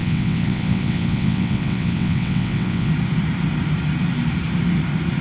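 Jet engines of a wide-body airliner running at take-off power: a steady low drone with rushing noise above it.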